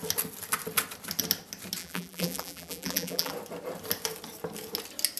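Pizza cutter wheel rolling through a thin-based dessert pizza on a cutting board: a quick, irregular crackle of many small clicks as the wheel cuts the base, with one louder knock near the end.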